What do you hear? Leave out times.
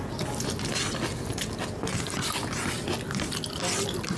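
Close-miked eating sounds: chewing and lip-smacking on mutton curry and rice eaten by hand, with fingers squishing and mixing rice on the plates. They come as many small, irregular wet clicks.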